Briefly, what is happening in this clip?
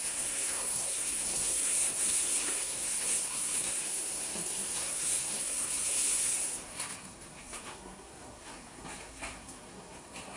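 A few light knocks.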